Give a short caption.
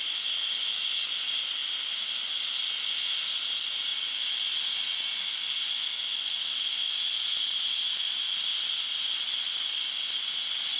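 Air ambulance helicopter running on the ground: a steady high-pitched turbine whine over a constant rushing noise.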